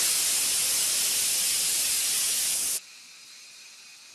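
Instant Pot IP-DUO60's steam release valve venting in a quick pressure release, a loud steady hiss of escaping steam. About three seconds in it drops suddenly to a much quieter hiss.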